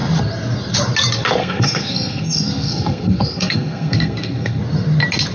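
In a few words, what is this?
glass bottle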